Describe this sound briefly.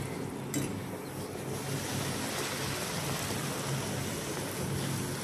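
Luchi deep-frying in hot oil in a kadai.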